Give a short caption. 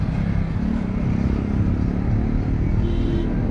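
Engine and road noise of a moving vehicle, heard from on board.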